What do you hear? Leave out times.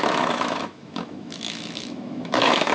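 Irregular clatter of clicks and scrapes as a Bengal cat paws and knocks at a small ball-shaped electric fan on its wire stand.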